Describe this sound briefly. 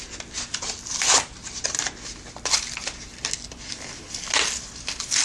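Irregular crinkling, rustling and sharp clicks of plastic packaging and small makeup items being handled.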